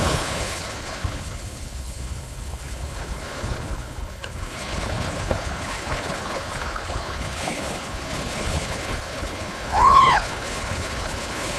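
Small waves breaking on a sandy shore and washing up the beach, swelling louder at the start and again near the end as each wave breaks. About nine and a half seconds in, a short high cry rises and falls.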